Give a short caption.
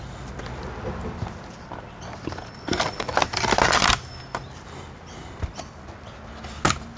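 Snap-fit clips of a Dell Inspiron laptop's plastic bottom cover popping loose one after another as the cover is pried off: a series of sharp clicks.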